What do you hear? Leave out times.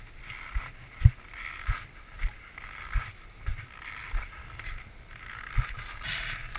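Downhill skis scraping and hissing over packed groomed snow on a run, with a low rumble underneath.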